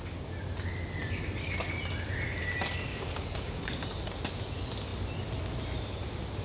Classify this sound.
Soundscapes > Nature